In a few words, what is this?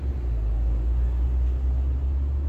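ambient noise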